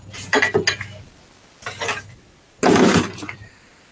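Gloved hands rubbing baking powder and salt into a raw duck's skin in a metal sheet pan: a few short rubbing and scraping noises, the loudest about three seconds in.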